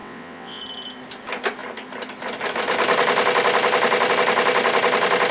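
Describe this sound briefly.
SWF multi-needle embroidery machine stitching lettering on a baseball cap held in a cap frame. After a quieter start with a short high beep and a few clicks.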